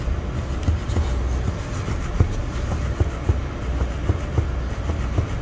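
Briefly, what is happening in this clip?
Electric plush flopping-fish cat toy running on carpet: a steady low hum from its motor under irregular rubbing and soft slaps as the fabric body and tail flap against the carpet.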